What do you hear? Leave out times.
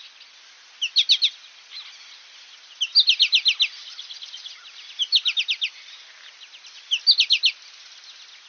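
American goldfinch calling.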